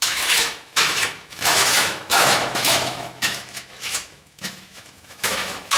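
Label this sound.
footsteps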